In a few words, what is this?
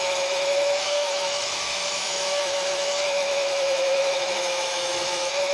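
angle grinder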